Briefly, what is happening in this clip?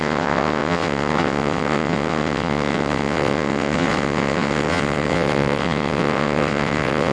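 Caterpillar 329E tracked excavator's diesel engine and hydraulics running steadily under load as it digs.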